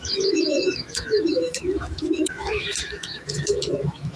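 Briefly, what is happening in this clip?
Birds calling throughout: many short, low repeated calls and higher chirps.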